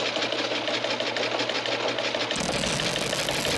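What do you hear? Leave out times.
A steady, fast mechanical clatter, like a sewing machine or small printing press, runs on as a sound bed.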